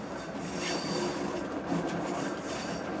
Spain, Bunyola, Ferrocarril de Sóller - Vents ferroviaires / Rail winds (2)
17 April, 18:06